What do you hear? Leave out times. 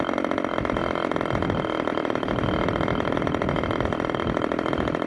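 Meteor 60 MkII two-stroke glow engine swinging a propeller: it is throttled back from high speed.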